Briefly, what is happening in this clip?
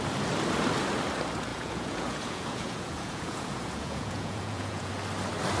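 Ocean surf.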